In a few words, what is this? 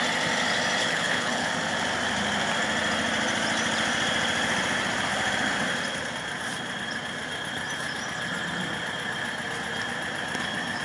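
vehicle engine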